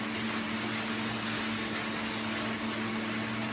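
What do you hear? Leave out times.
Horizontal hydraulic baler and its feed conveyor running, a steady mechanical noise with a machine hum.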